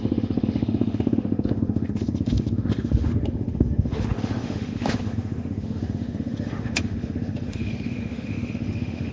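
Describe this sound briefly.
A steady engine hum runs throughout, with a few sharp clicks from a spinning reel and rod being handled.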